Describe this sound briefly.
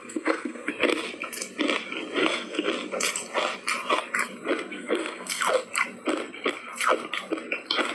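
Ice coated in matcha tea powder being bitten and chewed: a fast, uneven run of sharp crunches.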